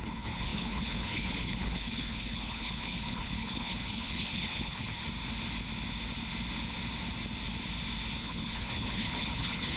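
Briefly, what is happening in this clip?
Helicopter in flight heard from outside the cabin: a loud, steady drone of rotor and turbine with a high steady whine over dense noise.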